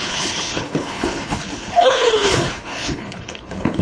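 Cardboard shipping box being opened by hand and an inner product box pulled out: a rustle and scrape of cardboard and packaging with light knocks, and a short falling vocal exclamation about two seconds in.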